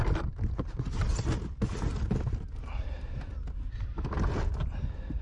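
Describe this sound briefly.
Polystyrene box and boat seat board being handled inside an inflatable boat: irregular scrapes and knocks in clusters over a steady low rumble.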